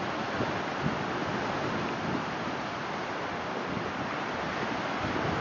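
Rough sea in a strong southwesterly gale: a steady rush of wind and choppy waves, with gusts buffeting the microphone near the end.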